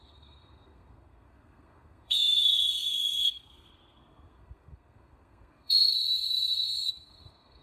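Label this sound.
referee whistle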